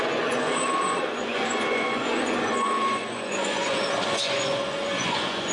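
Radio-controlled scale trucks and construction machines running together, a steady mix of engine-like vehicle sounds, with a few short tones and a sharp click about four and a half seconds in.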